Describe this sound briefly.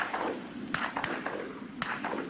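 A volley of shotgun shots at flying ducks.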